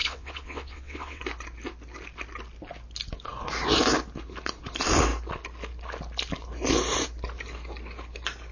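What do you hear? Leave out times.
Close-miked chewing and crunching of food.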